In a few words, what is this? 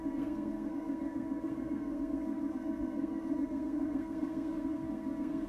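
electric scooter motor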